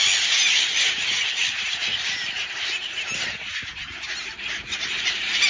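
A large flock of gulls calling all at once, a dense, continuous chatter of high cries that thins a little about four seconds in.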